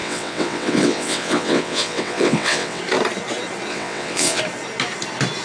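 Stiff cardboard packaging backing being handled and worked close by: irregular scrapes and crackles about every half second, with one sharp crack about four seconds in.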